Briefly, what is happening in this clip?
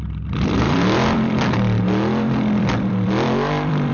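Lamborghini Urus twin-turbo V8, fitted with a loud Capristo exhaust, revved hard while standing still. It idles.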